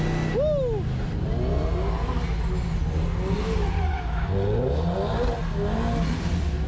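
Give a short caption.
Nissan S13 drift car's engine revving hard and dropping off again and again under throttle, with tires squealing as the car slides.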